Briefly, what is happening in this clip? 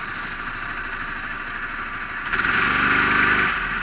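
Go-kart engines running at low speed.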